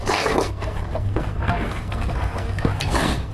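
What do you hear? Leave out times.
Close-miked eating by hand: chewing and mouth noises over chicken feet and rice, with steel plates and a spoon clinking and scraping.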